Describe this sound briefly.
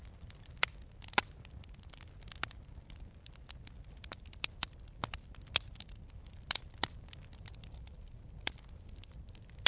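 Wood fire crackling inside a Pomoly T1 Ultra titanium tent stove: irregular sharp pops and snaps over a steady low rumble.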